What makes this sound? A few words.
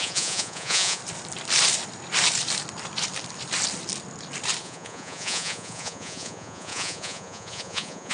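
footsteps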